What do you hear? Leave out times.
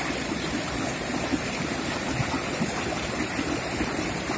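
Shallow mountain stream flowing fast over rocks and boulders in small rapids: a steady rushing and splashing of water.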